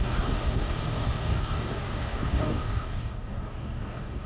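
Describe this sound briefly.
2000 Jeep Cherokee XJ's 4.0-litre Power Tech inline-six idling steadily under the open hood, with a faint steady whine above the engine note.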